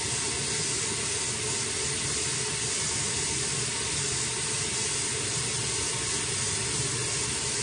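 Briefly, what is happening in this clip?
A steady, even hiss.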